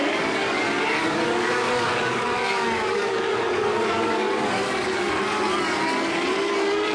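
A pack of micro sprint race cars with 600cc motorcycle engines running hard through a dirt-track turn, several high engine notes rising and falling over one another as the drivers get on and off the throttle.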